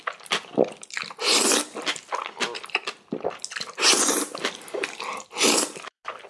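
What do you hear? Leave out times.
Close-miked eating of jajangmyeon noodles and spicy kimchi: continuous wet chewing and crunching, broken by several louder, longer noodle slurps.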